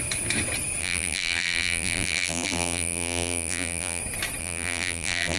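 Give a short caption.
Light metallic clicks and rattles of axle nuts being threaded onto a bicycle wheel's hub axle by hand and snugged down, metal on metal, coming in a few short bunches.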